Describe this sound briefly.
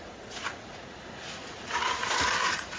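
Dry angel hair pasta being handled and broken by hand: scattered crackles and snaps.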